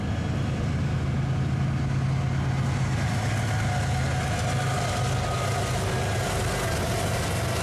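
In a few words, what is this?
diesel locomotive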